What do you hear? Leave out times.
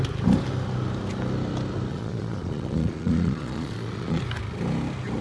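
A motor vehicle's engine running steadily, a low even hum, with a few brief louder moments over it.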